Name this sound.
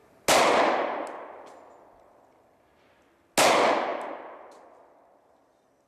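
pistol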